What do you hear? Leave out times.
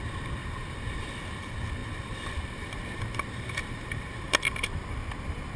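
Wind rumbling on a helmet camera's microphone, with a few light clicks and knocks of steel carabiners and lanyard hardware being handled.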